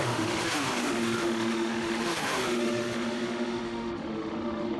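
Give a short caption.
Racing motorcycles passing at speed down a circuit straight. First comes one long, loud pass with the engine pitch stepping through the gears.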